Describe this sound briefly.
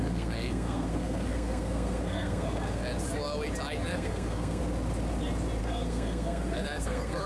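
A fishing boat's engines running steadily underway: a constant low drone with a steady hum, unchanging throughout.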